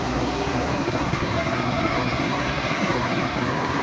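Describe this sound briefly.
An off-road vehicle's engine idling, a steady hum with no revving.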